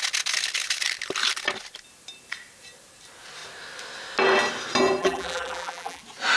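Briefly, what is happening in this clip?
Light scraping of hand sanding on a steel cleaver blade.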